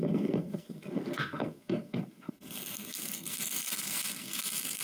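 Scattered knocks and handling noises, then from about halfway a steady crackly rustling of dry grass, leaves and pine needles brushed close to the phone's microphone.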